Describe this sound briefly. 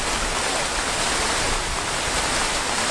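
Water jets of a two-tiered dog fountain spouting and splashing into the basin: a steady, loud rush of falling water.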